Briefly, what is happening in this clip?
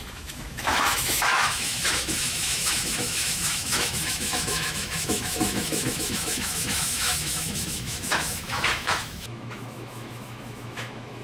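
Hand sanding of wood.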